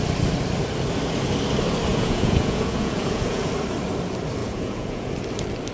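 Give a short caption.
Street traffic.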